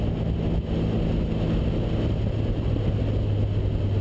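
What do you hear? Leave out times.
Austin-Healey Sprite Mk1 Frogeye's 1290 A+ engine running through a single-box RC40 exhaust while driving.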